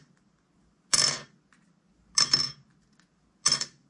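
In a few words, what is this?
slime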